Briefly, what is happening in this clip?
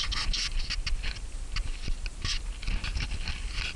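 Wind rumbling on the microphone, with irregular scratching and rustling clicks from grass stalks brushing against the camera.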